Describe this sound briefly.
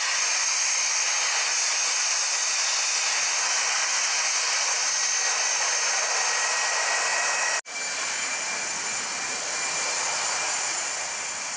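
Airbus A319 airliner's twin jet engines running, a steady roar with a high whine.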